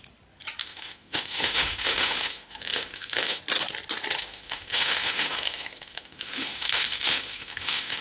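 Clear plastic bag crinkling and rustling as it is handled and opened around a parcel, starting about a second in, with a few sharper, louder crackles.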